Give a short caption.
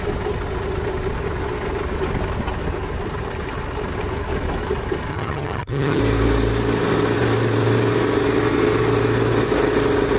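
Farm tractor's diesel engine running steadily while driving, heard from the driver's seat beside the exhaust stack.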